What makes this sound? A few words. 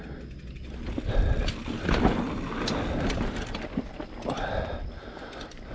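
mountain bike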